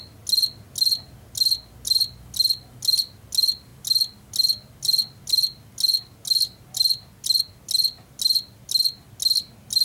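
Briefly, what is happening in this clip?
Male field cricket calling.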